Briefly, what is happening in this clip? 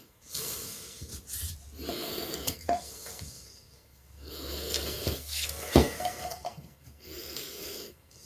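Rustling and scraping as freshly cast cement vase frames and a glass test tube are handled on newspaper.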